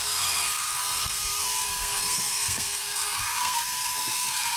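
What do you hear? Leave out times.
Handypiece Pro battery-powered sheep clipper running steadily, a constant whine with the cutter's chatter over it, as it clips dirty wool (dags) from a sheep's crutch.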